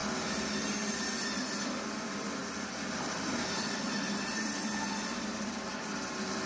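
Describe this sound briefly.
Ton Öz 120 meat and bone band saw running steadily, its blade cutting through bone-in meat.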